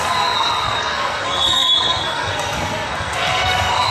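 Indoor volleyball play in a gym: dull thuds of the ball and brief high squeaks over a hall of crowd voices that grows louder near the end.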